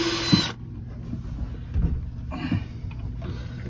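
Power drill boring a new hole, its motor whining steadily and then stopping suddenly under a second in. Light knocks and handling rustles follow.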